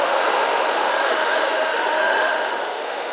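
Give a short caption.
Turbine engines and rotors of two 1/5-scale Kamov Ka-32 model helicopters: a steady high turbine whine over a rushing hiss.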